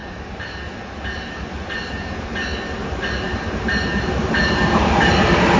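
Amtrak passenger train led by a GE Genesis diesel locomotive approaching and drawing alongside, its rumble growing steadily louder. A bell, the locomotive's bell, rings over it about one and a half times a second.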